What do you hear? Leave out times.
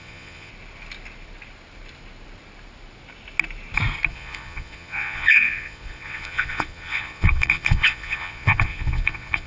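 Action camera being handled.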